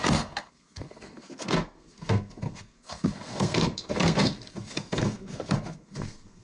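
Plastic parts organizer and toolbox being handled and packed away: a run of about a dozen irregular hard plastic clacks and knocks as compartments, lid and latch are moved and shut.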